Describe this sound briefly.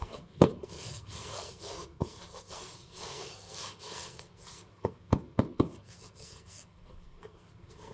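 White cotton-gloved hands handling a pebbled-leather sneaker: soft rubbing and brushing of glove on leather, with scattered light taps and clicks as the shoe is turned and gripped.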